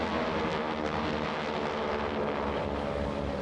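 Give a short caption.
A formation of six SNJ/T-6 Texan trainers flying past, their nine-cylinder Pratt & Whitney R-1340 radial engines and propellers droning together.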